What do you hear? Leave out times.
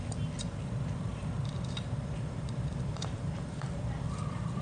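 A screwdriver clicking against the metal body of an OS 46AXII two-stroke model engine while the carburettor is worked loose: a handful of scattered sharp clicks.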